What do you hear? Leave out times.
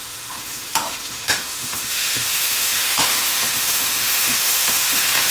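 Garlic, onion and crab paste sizzling in hot oil in a metal wok.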